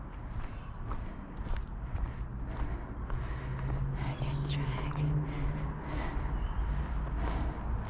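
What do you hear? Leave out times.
Footsteps on a forest track, a regular run of short crunching steps.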